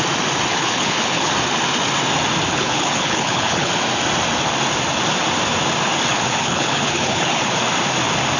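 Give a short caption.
Water gushing and churning out of a sluice gate into shallow water: a steady rushing noise that runs on without a break.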